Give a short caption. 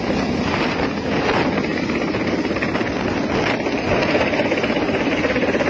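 Mil Mi-17-type military helicopter hovering low overhead with a load slung beneath it: loud, steady rotor and turbine noise, with the rotor downwash buffeting the microphone.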